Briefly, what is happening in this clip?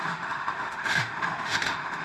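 Marbles rolling round the transparent plastic funnels of a marble run, a steady rolling rumble.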